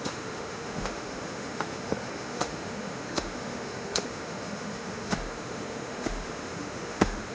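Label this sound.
knocking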